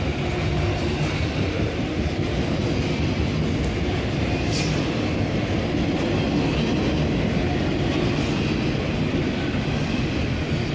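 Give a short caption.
Double-stack intermodal freight train rolling past.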